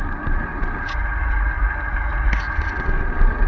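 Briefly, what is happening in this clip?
Wind rumbling on the microphone of a camera mounted on a moving bicycle, over a steady high whine, with the bike rolling along a cycle path. A few sharp knocks and rattles stand out.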